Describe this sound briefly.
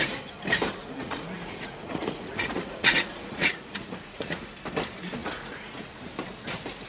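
Passenger coaches rolling past on jointed track, their steel wheels clicking and clacking in an irregular run of sharp knocks.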